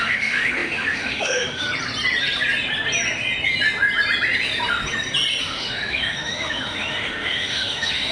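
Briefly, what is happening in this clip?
Caged white-rumped shamas (murai batu) singing at once in a dense, unbroken chorus of overlapping short phrases and glides.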